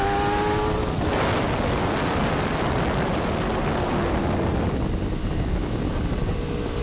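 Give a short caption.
Aprilia RSV4's V4 engine accelerating hard on track, its pitch climbing in long rising sweeps that break at each upshift, under loud wind rush.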